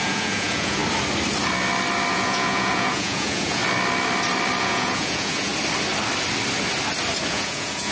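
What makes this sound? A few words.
sewing machine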